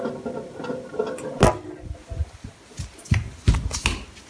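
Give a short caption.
Scattered clicks, knocks and rustles of a phone being carried and handled while walking through a house.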